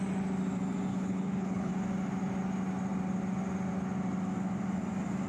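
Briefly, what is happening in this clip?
John Deere 7750i self-propelled forage harvester chopping maize, running with a loud, steady drone together with the tractor hauling the forage wagon beside it. The sound eases slowly as the machines work away.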